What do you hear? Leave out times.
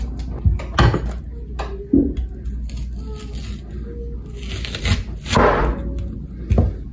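Chef's knife cutting a red onion on a plastic cutting board: irregular sharp knocks of the blade striking the board.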